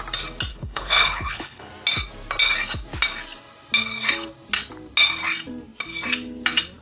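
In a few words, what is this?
cooking utensils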